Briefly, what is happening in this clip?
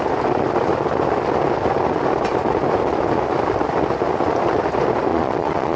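Heavy rain falling steadily on the tent and tarp overhead, a dense, even patter of drops.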